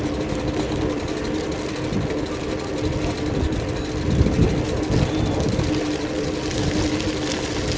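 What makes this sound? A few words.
wind noise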